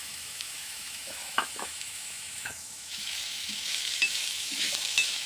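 Chopped onions and green chillies frying in coconut oil in an iron pan, sizzling steadily, with short clicks of a metal spoon against the pan as it stirs. The sizzle grows louder about two and a half seconds in.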